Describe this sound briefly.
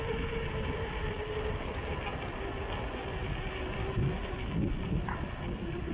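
Mountain bike rolling along a concrete road: steady wind rush over the camera microphone and tyre rumble.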